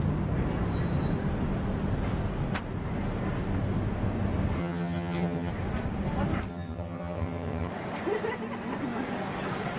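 Street traffic noise: a steady low engine rumble that cuts out about six and a half seconds in.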